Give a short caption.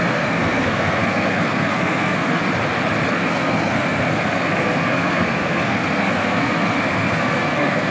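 Stream water rushing over smooth rock slabs in a small cascade: a steady, even rush without a break.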